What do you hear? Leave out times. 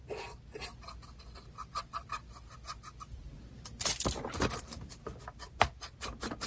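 Soft brush scratching and dabbing weathering powder onto the plastic side of an HO-scale boxcar.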